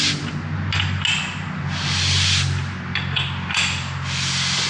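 A wrench turning the crankshaft of a freshly assembled Mopar big-block short block: four sharp metal clicks in two close pairs as the wrench is worked, with a soft rushing noise between them. The engine turns over freely, the sign of a well-assembled bottom end.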